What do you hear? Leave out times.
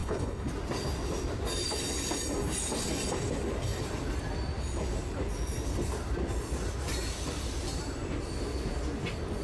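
Diesel locomotive passing close by with wagons in tow: a steady loud rumble of engine and wheels on the rails.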